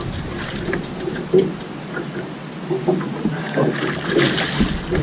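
Brief water splashing about four seconds in as a hooked flathead catfish thrashes at the surface beside the boat, then a single loud knock near the end as it is netted.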